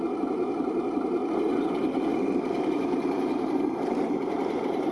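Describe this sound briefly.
Radio-controlled toy tank running, its sound unit playing a steady, idling-style engine drone.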